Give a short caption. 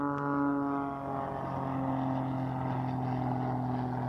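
Propeller drone of the Pitts Special Super Stinker aerobatic biplane's engine in flight.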